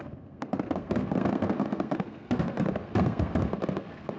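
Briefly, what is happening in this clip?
Fireworks finale: a dense, continuous barrage of bangs and crackles from shells bursting in quick succession.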